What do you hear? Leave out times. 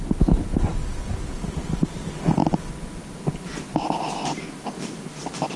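Close handling noise from a camera being moved on its clamp stand.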